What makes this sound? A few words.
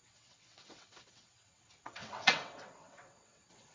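fruit bunches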